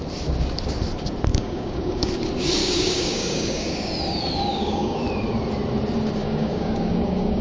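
Tokyo Metro Tozai Line electric train pulling away from a station, heard inside the carriage. A few clicks and knocks come first, then a short hiss about two and a half seconds in. After that the electric drive whines, with one high tone falling while a low hum rises as the train gathers speed.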